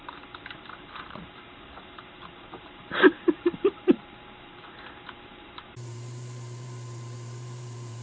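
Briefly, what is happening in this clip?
Computer keyboard being typed on: many light key clicks.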